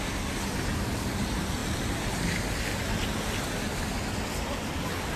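Steady outdoor street ambience: wind rumbling on the microphone over a distant hum of city traffic.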